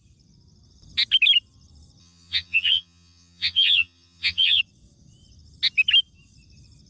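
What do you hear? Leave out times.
Sooty-headed bulbul singing.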